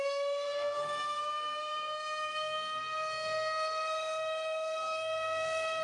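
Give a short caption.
Federal Signal STH-10 electromechanical warning siren sounding its noon test: it winds up quickly to a high, steady wail.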